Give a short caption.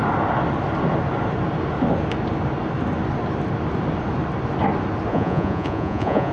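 Steady running noise inside a 373 series electric train at speed: wheels on rail and body rumble through the passenger cabin, with a few short knocks scattered through it.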